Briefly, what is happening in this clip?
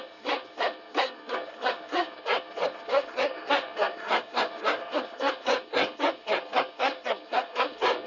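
Exhaust beats of the Welshpool & Llanfair Light Railway's Beyer Peacock 0-6-0 tank engine The Earl pulling away with its train under load.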